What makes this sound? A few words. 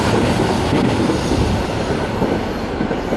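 train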